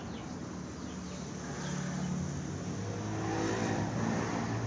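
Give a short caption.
A motor vehicle engine running in the background.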